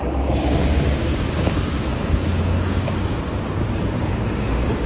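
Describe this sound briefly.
Road traffic: a garbage truck's engine running low as it passes close by, with wind buffeting the microphone.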